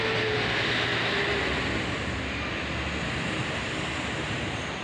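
Steady, loud engine and traffic noise as a coach bus drives past, with a faint tone in the first second or so that fades as the noise eases slightly.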